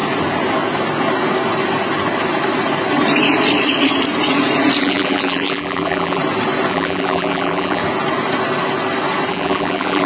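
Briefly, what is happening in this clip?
Metal lathe running as a threading tool cuts a coarse thread into a steel shaft under coolant.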